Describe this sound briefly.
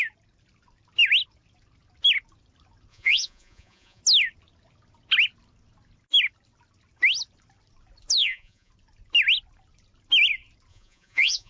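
Red-cowled cardinal (galo-de-campina) giving its 'açoite' (whip) call.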